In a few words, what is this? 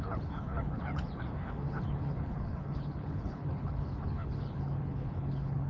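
waterfowl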